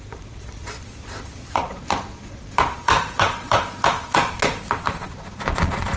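A kitchen knife chopping down through a baked sponge cake in a metal baking tin. It makes a run of sharp taps, about three a second, that start a couple of seconds in.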